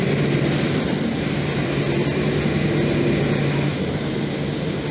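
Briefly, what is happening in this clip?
Mercedes-Benz OF-1724 Bluetec 5 bus engine running under way, heard from inside the passenger cabin over road noise and body rattle.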